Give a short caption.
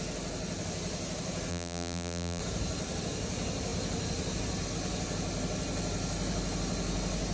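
C38 class steam locomotive 3801 and its tender pulling slowly out, with a steady hiss of steam over a low rumble.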